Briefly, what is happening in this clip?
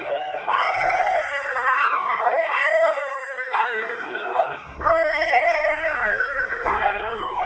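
A man and two dogs, a yellow Labrador and a brown poodle, howling together.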